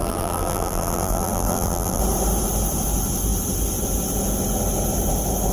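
A steady, loud, low rumbling drone with a thin high hiss above it, easing slightly in level past the middle.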